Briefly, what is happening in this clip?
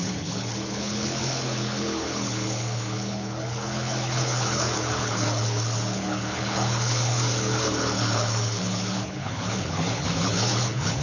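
Monster truck engine revving hard, its pitch climbing and dropping again and again.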